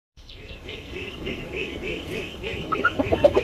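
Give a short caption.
Hens clucking in a steady run of short repeated calls.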